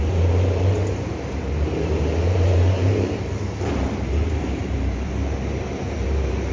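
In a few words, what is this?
crane truck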